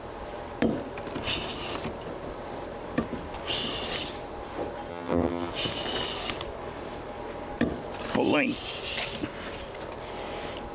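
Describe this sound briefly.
Hand plane taking full-length shavings off a thin wooden veneer.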